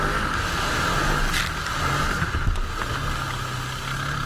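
Can-Am Commander 1000 side-by-side's V-twin engine running at speed on a gravel trail, heard from the driver's seat with tyre and trail rumble; the engine note steps a little lower past halfway. A couple of sharp knocks about a second and a half and two and a half seconds in.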